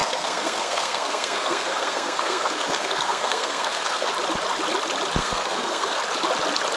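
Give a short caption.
Small rocky pocket-water stream running steadily over stones and riffles, a continuous rushing, gurgling flow.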